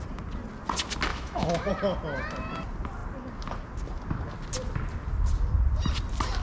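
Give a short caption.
Tennis rallying on an outdoor hard court: sharp pops of rackets striking the ball and the ball bouncing, at irregular intervals, with voices in the gaps.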